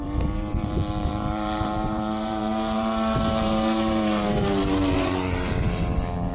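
35% scale Sbach radio-controlled aerobatic plane making a pass overhead: its engine and propeller drone grows louder, peaks about three and a half seconds in, then drops in pitch as it goes away.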